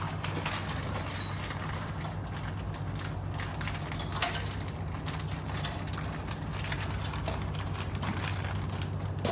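Scattered light clicks and taps from hand work on an aluminium sliding-door frame, over a steady low hum.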